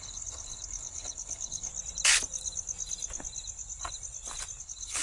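Night crickets: one steady, fast, high trill and a second, lower chirp that repeats in short groups. Two short rustling noises cut across them, about two seconds in and near the end.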